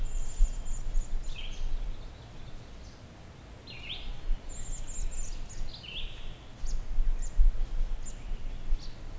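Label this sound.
bird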